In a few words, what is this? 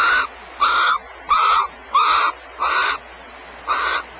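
barn owl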